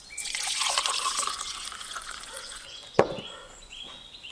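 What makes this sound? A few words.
pouring liquid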